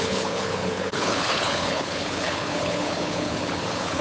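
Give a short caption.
Hydraulic concrete crusher on a demolition excavator biting into reinforced concrete: continuous crunching and cracking with rubble falling, over the steady whine of the machine.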